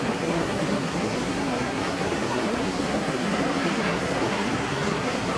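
Steady rushing background noise with no distinct events, even and unbroken throughout.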